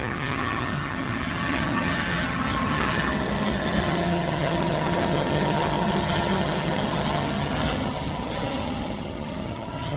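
Airbus A320-family jet airliner on landing approach, gear down, passing low overhead. Its engine noise is loud and steady, with whining tones that slide down in pitch as it goes by. It fades over the last couple of seconds.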